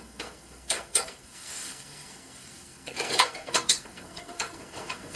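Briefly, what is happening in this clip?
Scattered small metal clicks and rattles of Allen bolts being handled and hand-started into a scooter's rear stand plate.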